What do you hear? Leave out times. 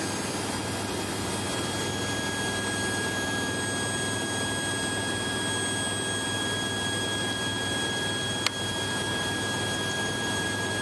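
IHI Dynajet micro gas-turbine generator running.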